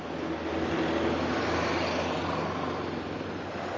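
Steady engine rumble with a faint hum, swelling over the first second and easing a little toward the end.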